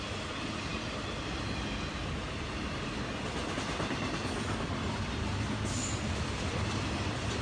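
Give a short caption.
Cars of a Florida East Coast Railway intermodal freight train rolling past.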